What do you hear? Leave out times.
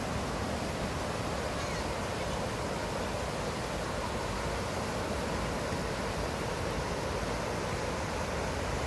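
Stream water rushing in white rapids over and between a line of concrete stepping stones: a steady rush of water.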